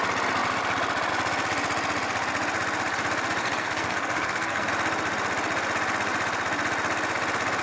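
2012 Yamaha BW'S 125 scooter's single-cylinder four-stroke engine dropping back from a throttle blip over the first couple of seconds, then idling steadily with an even exhaust pulse. The seller describes the engine as in good condition.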